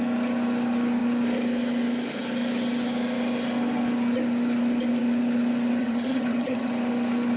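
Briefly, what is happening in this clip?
Wood lathe spinning a pine spindle with a steady motor hum while a turning chisel cuts the wood, the cutting coming and going in bursts.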